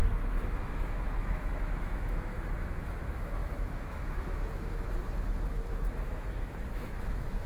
Huangpu District, Shanghai - Walking on the road
Walking on the road, Traffic Sound, Binaural recording, Zoom H6+ Soundman OKM II
Huangpu, Shanghai, China, 26 November 2013, 15:40